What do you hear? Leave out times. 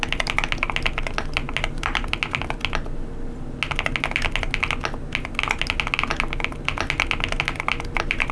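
Steady fast typing on a Wind Studio Wind X98 mechanical keyboard with lubed and filmed JWK Hoshizora linear switches: a dense run of keystroke clacks, switches that carry a fair amount of contact noise.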